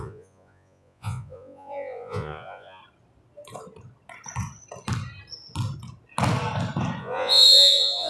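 A basketball dribbled on a hardwood gym floor, in a string of uneven bounces about once a second, with voices echoing around the hall. About two-thirds of the way in, the voices and noise grow louder, and a short high squeal comes near the end.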